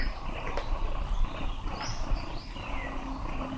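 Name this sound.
bird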